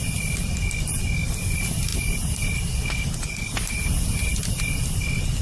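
Night ambience of crickets chirping in a steady, evenly pulsed rhythm over a shrill insect hiss that swells and fades. Scattered sharp crackles, as from a campfire, sound now and then.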